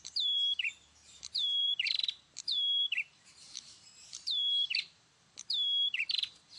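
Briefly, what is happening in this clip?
Prenjak kepala merah (a tailorbird) calling its 'tirr tiirr' lure call. Each call is short and high and drops steeply in pitch.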